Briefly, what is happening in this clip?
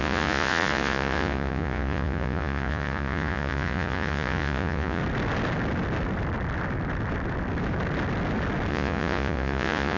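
Airflow rushing over the microphone of a camera mounted on a flying RC glider: loud, steady wind buffeting, with a few brief surges of brighter hiss.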